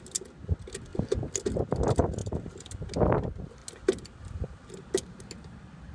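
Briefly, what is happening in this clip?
Small metallic clicks and rattles of hand-tool work at an electrical terminal block, a screwdriver being turned on a lug screw and wires being handled.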